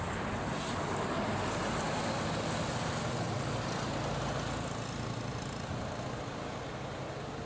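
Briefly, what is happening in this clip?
Road traffic: the engines of passing buses, vans and a truck running with a steady low hum over road noise.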